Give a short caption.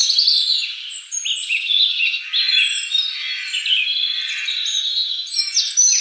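Several small birds chirping and trilling at once, a thick chorus of quick high notes with no low end, rising and falling in loudness.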